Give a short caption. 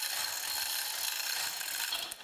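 A hoist chain rattling while the cast-iron planer cross head is lowered onto a granite surface plate and rubbed on it, iron rasping on stone in uneven stretches with a couple of dull thumps. This rubbing spots the high points through the marking ink for the next round of hand scraping.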